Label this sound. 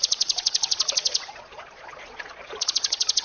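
prinia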